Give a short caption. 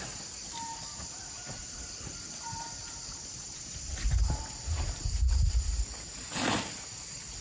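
Insects droning in a steady high chorus.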